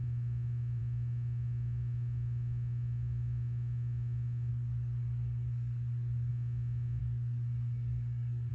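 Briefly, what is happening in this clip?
Steady low electrical mains hum.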